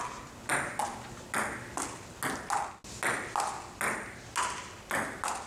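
Table tennis rally: the ball clicking off the paddles and the table in a steady back-and-forth rhythm, a little more than two sharp ticks a second.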